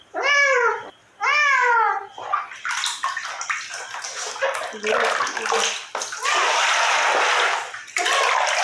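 A cat meows twice in the first two seconds, two drawn-out calls that rise and fall. Then water splashes and sloshes as the cat is washed by hand in a plastic basin.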